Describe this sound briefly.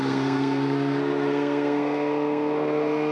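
Skoda Sport racing car's engine under hard acceleration uphill. The revs fall.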